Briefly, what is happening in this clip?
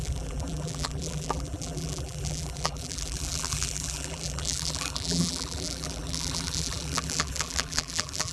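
Rice and vegetables sizzling on a flat-top griddle, a steady hiss.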